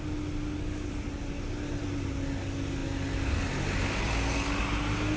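Motor vehicle engine running nearby: a steady hum over low rumbling street noise, growing louder about four seconds in.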